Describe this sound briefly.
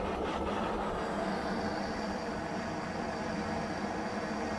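Handheld gas torch burning steadily, a constant rushing hiss of the flame played on a padlock's aluminum housing as it melts.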